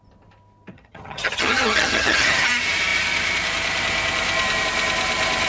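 Pickup truck engine cranking and catching about a second in, then running at a steady fast idle. It starts because a known-good relay now sits in the fuel pump relay slot, which shows the original fuel pump relay was bad.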